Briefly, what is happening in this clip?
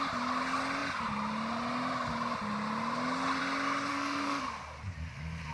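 Toyota Soarer's 1G-GTE twin-turbo straight-six revving hard in a burnout, its rear tyres squealing. The revs climb and drop back again and again.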